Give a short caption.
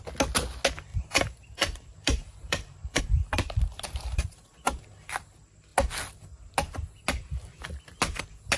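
Machete chopping into a wooden log to hew it into shape.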